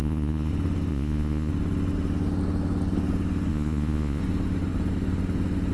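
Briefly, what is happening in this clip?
Harley-Davidson Road Glide's Milwaukee-Eight 114 V-twin with an aftermarket D&D 2-into-1 exhaust, heard from the rider's seat while pulling away from a stop.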